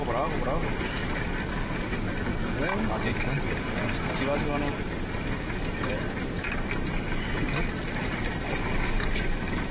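Low, steady wash of sea water and wind around a small open fishing boat, with a few faint clicks.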